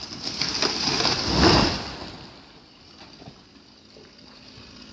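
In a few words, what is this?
chainsaw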